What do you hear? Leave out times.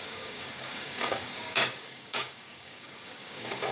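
Steel ladle knocking and scraping against a steel kadai while stirring a beans and avaraikai poriyal, with about seven sharp clinks, over a faint steady sizzle of the vegetables cooking off their remaining water.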